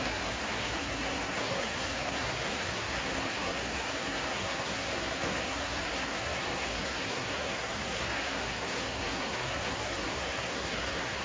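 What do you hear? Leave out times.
Loud, steady rain falling in a heavy downpour: an even hiss of drops that does not let up.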